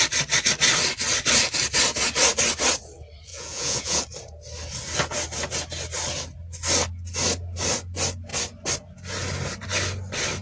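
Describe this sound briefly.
Small soft brush scrubbing the seams of a leather car seat wet with all-purpose cleaner, in rapid back-and-forth strokes.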